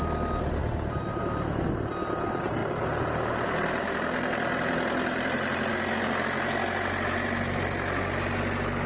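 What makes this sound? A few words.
backhoe engine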